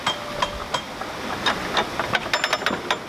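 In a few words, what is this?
lock paddle gear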